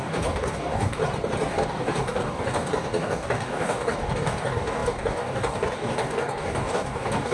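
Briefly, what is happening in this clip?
Metal-forming machinery running steadily for lamp screw shells, with a fast, dense clatter over a continuous hum.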